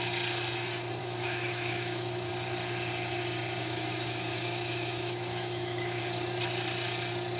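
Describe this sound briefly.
Stationary disc sander running with a steady motor hum.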